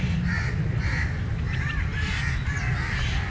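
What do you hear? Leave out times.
Many birds calling, a quick run of short repeated calls with no letup, over a steady low hum.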